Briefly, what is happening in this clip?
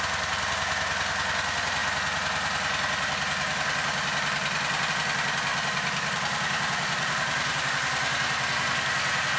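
Kawasaki Vulcan 1700 Vaquero's 1,700 cc V-twin engine.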